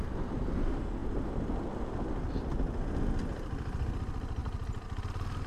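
Motorcycle engine running and road and wind noise as the bike slows and turns around, picked up by a helmet-mounted mic. It gets a little quieter in the second half.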